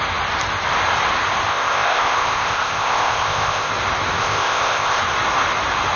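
Ammonium dichromate heap still decomposing, a steady even hiss as the glowing crystals break down and throw off sparks.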